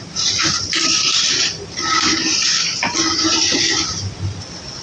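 Wooden spatula stirring milk and sugar in a steel pan, scraping the bottom in repeated strokes with a few light knocks against the pan, to keep the thickening milk from sticking. The stirring stops about four seconds in, leaving a faint hiss.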